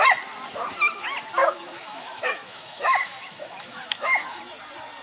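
A dog barking, a string of short barks and yips at irregular intervals, stopping about a second before the end.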